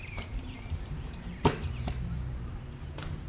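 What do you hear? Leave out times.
Kick scooter striking a steel grind rail.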